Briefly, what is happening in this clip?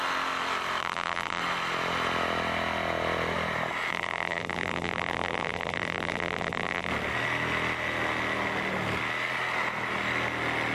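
Corded reciprocating saw cutting a vent hole through asphalt roof shingles and sheathing, its motor pitch shifting up and down as the cut goes.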